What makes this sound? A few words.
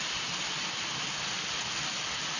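model train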